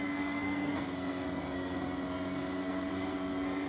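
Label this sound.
car engine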